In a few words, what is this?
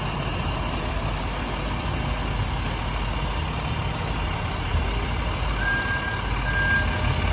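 fire truck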